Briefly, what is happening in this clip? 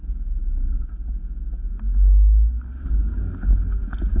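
Toyota Hilux driving slowly over a rough, wet dirt track, heard from inside the cab.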